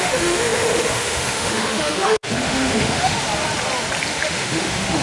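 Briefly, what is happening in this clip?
Water from a children's pool play structure falling and splashing into the pool as a steady rushing noise, with distant voices.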